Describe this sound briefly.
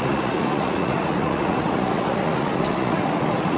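Steady low rumble of a large container ship's engine as the ship passes close by, with a few faint, brief high ticks.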